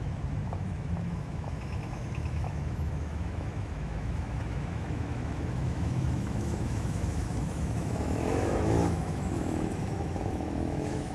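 Road traffic running steadily, with one vehicle passing close about eight seconds in, the loudest moment.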